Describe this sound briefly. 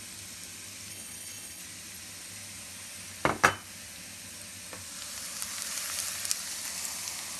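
Sliced onions frying in hot oil.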